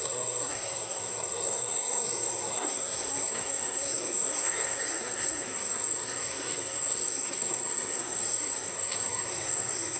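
Insects trilling in one steady, high-pitched tone, with faint short chirps repeating every half second or so.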